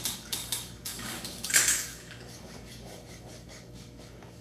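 Metal prosthetic pylon and foot being handled during fitting: a run of small clicks and scrapes, with one sharp loud clack about one and a half seconds in.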